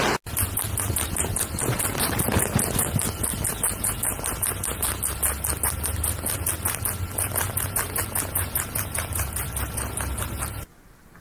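Rabbit chewing a green stem and a dandelion flower close to the microphone: quick, even crunching at about five chews a second, stopping near the end.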